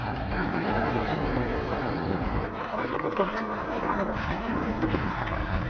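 Loud, steady wash of churning whitewater and splashing right at a water-level GoPro as a surfer on a shortboard goes through broken waves, with wind noise on the microphone.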